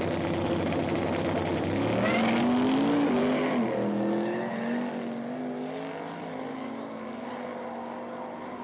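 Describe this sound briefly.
No-prep drag race cars' engines revving hard and running at full throttle, the pitch climbing and falling as they rev.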